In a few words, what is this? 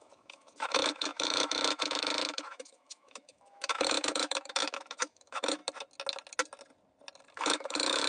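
power tool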